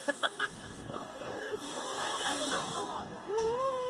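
Mostly voices: short bursts of laughter near the start and a long drawn-out call near the end that rises and then falls, over steady background chatter and noise.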